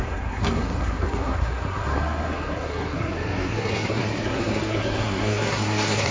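Diesel engine of an International TD8G crawler dozer running steadily, with a sharp knock about half a second in.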